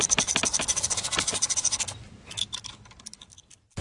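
A rapid run of sharp clicks and scratches, about a dozen a second, from the lap-bar height-adjustment bolt and bracket of an Ego Z6 zero-turn mower being worked by hand. The clicking thins out after about two seconds and fades away near the end.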